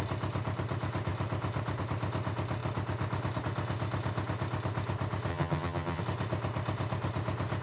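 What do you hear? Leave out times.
Canal narrowboat's engine running steadily under way, heard on board: a low, even, rapid beat that holds constant.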